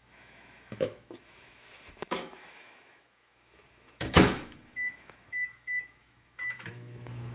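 Microwave oven door shut with a loud thump, then four short keypad beeps as the time is entered, and the microwave starts running with a steady low hum near the end.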